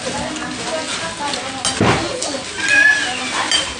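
Metal spoon scraping and clinking against a china plate of rice, with a few sharp clinks about halfway through, the loudest near the middle. A brief high-pitched squeal comes about three seconds in.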